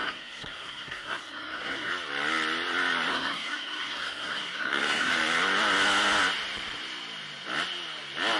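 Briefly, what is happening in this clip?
Motocross bike engine, heard up close from the rider's helmet, revving hard and dropping back again and again as the rider opens the throttle, shifts and backs off through the track's jumps and corners, with several loud full-throttle pulls.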